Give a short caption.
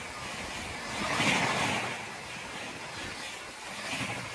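Express train passing at speed.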